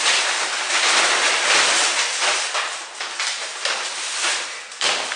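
Paper grocery bags rustling and crinkling as they are carried in and set down on a counter, with two sharper knocks near the end as they are put down.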